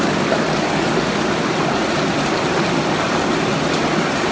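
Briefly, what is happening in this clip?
Aquarium drain water pouring from PVC pipes into filter socks and down into a sump, a steady rushing splash.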